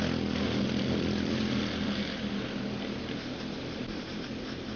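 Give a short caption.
A pack of quarter-midget race cars with single-cylinder Honda 160 engines running at racing speed. The engine drone swells as the field passes close, eases off.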